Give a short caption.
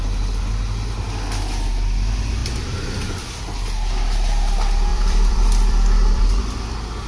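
CAT D7R crawler dozer's diesel engine running hard as it pushes soil and brush, a deep steady rumble with scattered knocks.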